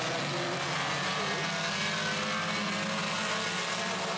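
A field of small Tuner-class compact race cars running together as a pack, their engines blending into a steady drone as the field comes to the green flag.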